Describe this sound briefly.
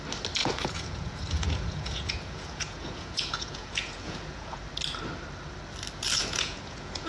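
Close-miked biting and chewing of crisp raw vegetables, bell pepper among them.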